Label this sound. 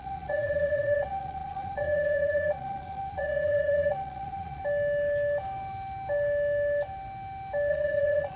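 level crossing alarm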